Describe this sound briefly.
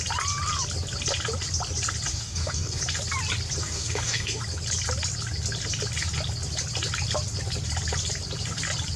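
Water trickling steadily, with a few faint short kitten mews now and then.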